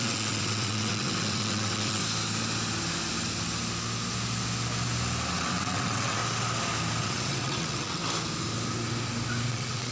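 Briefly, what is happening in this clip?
Diesel engine of a heavily loaded semi-trailer truck labouring slowly up a steep climb, a loud, steady low drone under full load.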